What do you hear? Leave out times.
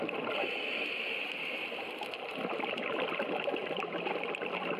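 Muffled underwater noise heard through a camera housing: a scuba diver's exhaled bubbles gurgling and crackling continuously.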